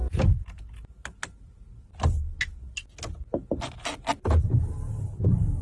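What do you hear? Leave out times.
Hongqi E-HS9 cabin controls and mechanisms in operation: a string of sharp clicks and taps.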